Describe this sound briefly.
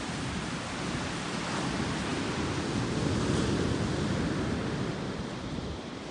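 Big North Sea waves breaking and washing up the sand beach.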